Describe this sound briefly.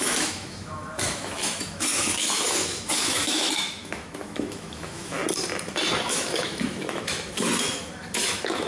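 Cowboy boot stomping on plastic model toy trains: irregular cracks, crunches and clatter of breaking plastic and scattering pieces.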